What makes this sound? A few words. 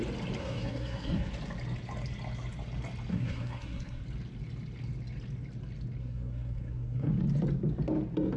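pouring water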